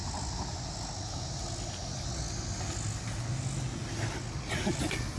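BMX tyres rolling on pavement as a low, steady rumble, with a sharp knock about five seconds in.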